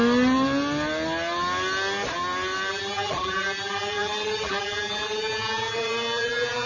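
2020 BMW S1000RR's inline-four engine, through a Spark exhaust, revving up on a held throttle: one long, steady climb in pitch from mid revs towards the top of the rev range.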